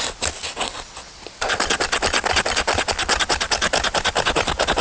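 A knife scraping a fatwood stick in quick strokes, several a second, shaving off fine resinous tinder. The scraping starts about one and a half seconds in, after a couple of light ticks.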